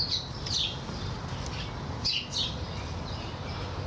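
Birds chirping: a few short, downward-sweeping high calls about half a second in and again around two seconds in, over a low steady rumble.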